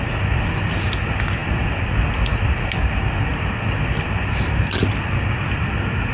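A few light metallic clicks and taps as the brake pads, their spring and the retaining pins are handled and worked into a rear brake caliper. The sharpest click comes about four and a half seconds in.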